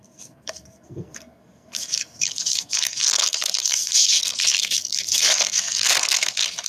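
A foil trading-card pack being torn open, its wrapper crackling and crinkling loudly. The crackling starts about one and a half seconds in and stops abruptly near the end.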